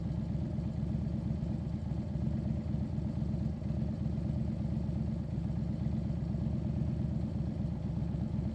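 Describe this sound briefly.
Harley-Davidson Dyna Switchback's air-cooled V-twin idling steadily through Vance & Hines Switchback Monster Duals exhaust with standard baffles, a deep even rumble.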